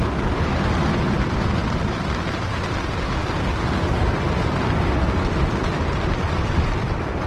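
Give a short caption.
Strong wind buffeting the microphone over the steady rush of rough surf breaking on a sandy beach.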